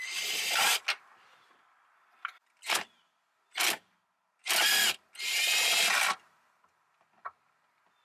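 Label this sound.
cordless drill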